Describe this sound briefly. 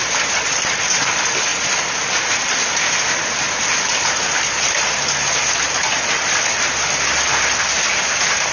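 Heavy rain mixed with small hail.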